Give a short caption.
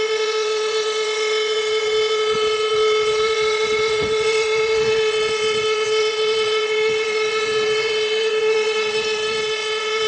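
Roof-mounted electromechanical fire-station siren sounding a loud steady tone as the commemorative signal for the Warsaw Uprising anniversary.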